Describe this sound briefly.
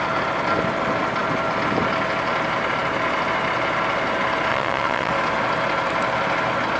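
Truck engine running steadily at idle, loud and even. A quieter stretch comes first.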